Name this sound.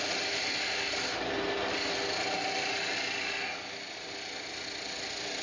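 wood lathe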